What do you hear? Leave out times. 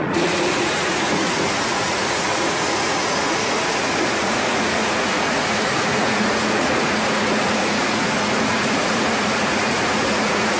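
Corn sheller running while shelling maize: a loud, steady rushing rattle of kernels and cobs going through the machine.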